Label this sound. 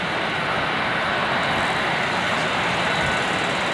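jet engine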